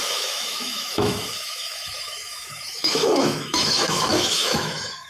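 Water poured into a pressure cooker pan of bitter gourd in masala, splashing steadily and fading away over about three seconds. Then, from about two and a half seconds in, a slotted metal spoon stirring and scraping against the pot, with sharp clinks, stopping near the end.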